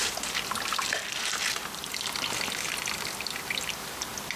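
Broth trickling and dripping off a slotted spoon back into a slow cooker as vegetables are scooped out, with small splashes and sharp clicks of the spoon, the loudest about a second in and another near the end.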